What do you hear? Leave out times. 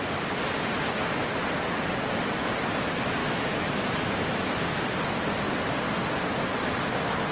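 Ocean surf breaking and washing up a sandy beach: a steady, unbroken rush of water noise.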